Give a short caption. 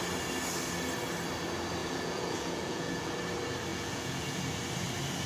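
Express passenger train approaching and running through a station.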